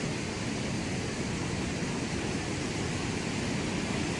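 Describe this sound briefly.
Niagara Falls pouring over its crest: a steady, unbroken rushing of falling water.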